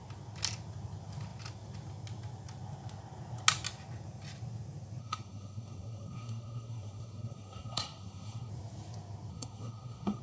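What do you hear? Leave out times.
A few short, sharp clicks and taps of small hand tools and laptop parts being handled and set down on a workbench.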